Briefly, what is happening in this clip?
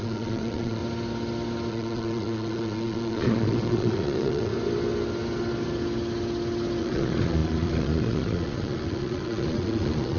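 Electric motor and hydraulic pump of a scrap-metal baler's power unit running with a steady hum.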